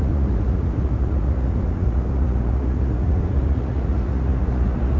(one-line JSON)
{"title": "Kallosluis, Beveren, België - Kallosluis", "date": "2019-02-24 15:47:00", "description": "[Zoom H4n Pro] Ship passing through the lock at Kallo.", "latitude": "51.26", "longitude": "4.28", "altitude": "6", "timezone": "GMT+1"}